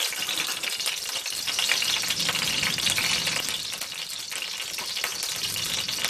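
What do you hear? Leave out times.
Oil sizzling and crackling in a hot wok, starting suddenly as the oil hits the pan.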